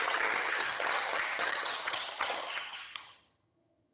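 Audience applauding at the end of a talk, dying away about two and a half seconds in. A single short noise follows near the end.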